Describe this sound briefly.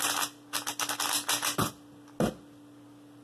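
A 3x3 speed cube being turned rapidly in a speedsolve.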